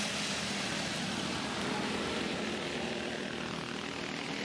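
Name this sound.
go-kart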